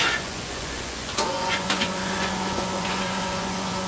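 A small 3 RPM geared motor is plugged in with a click about one and a half seconds in, then hums faintly and steadily as it starts turning the spindle of vinyl records.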